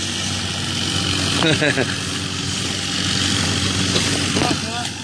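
A motor running steadily with an even low hum, with a short burst of a voice about one and a half seconds in.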